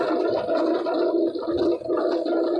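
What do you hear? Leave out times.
Factory machinery running steadily in a cardboard-box workshop, a dense drone with a fast, uneven flutter, while large corrugated cardboard sheets are handled.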